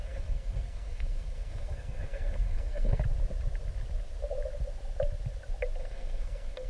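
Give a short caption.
Underwater sound picked up by a camera submerged in a river: a low, muffled rumble of water moving around the housing.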